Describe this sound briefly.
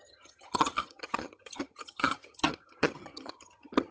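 Close-up crunching of Monastyrsky chalk chunks coated in black paste, bitten and chewed. There are many sharp crunches at irregular intervals.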